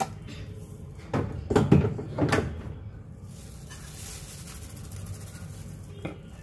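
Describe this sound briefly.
Metal spoons clinking and scraping against a stainless steel mixing bowl as sugar is spooned onto noodles and stirred in: a few sharp single clicks.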